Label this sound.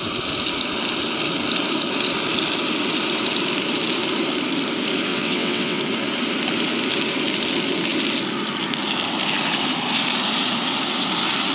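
rain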